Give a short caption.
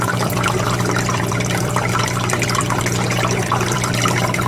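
Aquarium water trickling and bubbling with steady fine crackle, over a low steady hum from a running aquarium filter.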